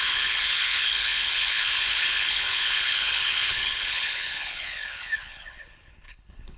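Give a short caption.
Festool Kapex mitre saw spinning up, its blade cutting through a 4-inch plastic soil pipe.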